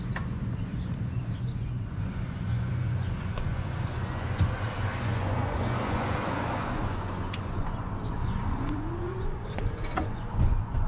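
Road traffic with a steady low rumble, heard from a moving bicycle. About eight and a half seconds in comes a rising whine lasting a second or so.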